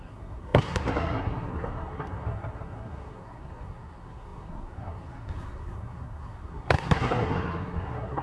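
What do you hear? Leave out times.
Ceremonial artillery salute from field guns.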